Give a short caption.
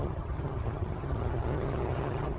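Touring motorcycle ridden on the road.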